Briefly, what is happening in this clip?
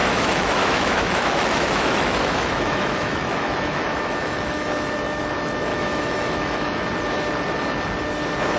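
Steady rush of air and motor noise from onboard a small electric FPV model plane in flight.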